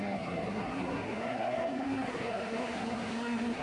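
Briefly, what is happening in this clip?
Trenord double-deck electric suburban train pulling into the platform and slowing to a stop.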